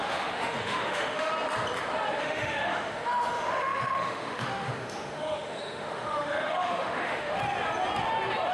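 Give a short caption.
A basketball being dribbled on a hardwood gym floor, irregular sharp bounces, under a steady chatter of voices from the crowd and players.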